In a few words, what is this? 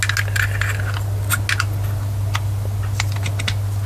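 metal parts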